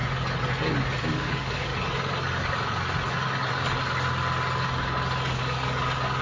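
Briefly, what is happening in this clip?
Kuliglig hand tractor engine running steadily at an even pitch while it works the field.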